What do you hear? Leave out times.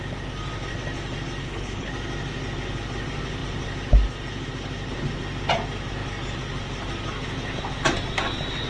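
1979 International Harvester Scout II driving slowly, heard from inside the cab.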